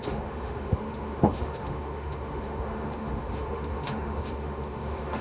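Small clicks and rattles of a plastic wideband O2 sensor wiring connector being handled and pushed together, with a sharper click about four seconds in as it snaps home. A faint steady hum underneath.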